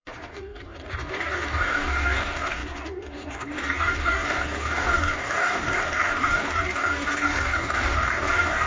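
Qnique 15 long-arm quilting machine running steadily as it stitches an automated design, with a slightly wavering pitch. Brief clicks and rustles come about half a second in and again around two and a half seconds in.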